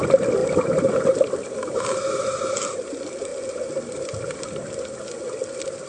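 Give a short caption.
Underwater sound on a scuba dive.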